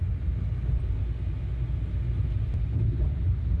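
Steady low rumble of a car driving along a road, heard from inside the cabin.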